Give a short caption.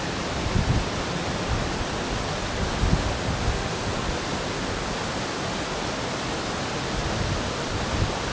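Tall waterfall pouring into its plunge pool: a steady, loud rush of falling water, with a few brief low rumbles.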